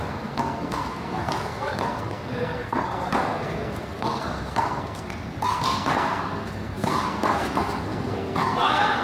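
Handball rally: a small rubber ball repeatedly smacking against a concrete wall and the ground in quick irregular strikes, with people's voices around the court.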